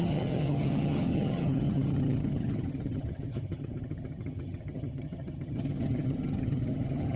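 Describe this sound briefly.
ATV engine pulling steadily under throttle as the quad drives through a flooded stream.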